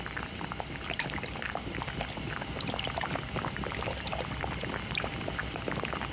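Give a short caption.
Yashabushi (alder-cone) dye liquid bubbling and splashing in the pot: a dense, irregular patter of small pops.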